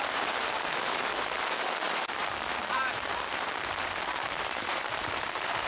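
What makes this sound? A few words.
rain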